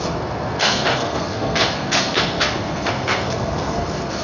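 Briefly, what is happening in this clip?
Chalk writing on a chalkboard: irregular short taps and scratches.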